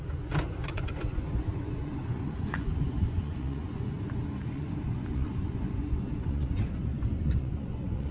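Low rumble of wind and handling noise on the microphone, with a quick cluster of sharp clicks about half a second in and single clicks later on, as the SUV's tailgate button and lower tailgate are worked.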